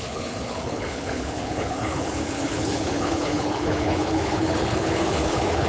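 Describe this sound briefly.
Hankyu electric train pulling away from the station, its motor whine rising slowly and steadily in pitch as it gathers speed.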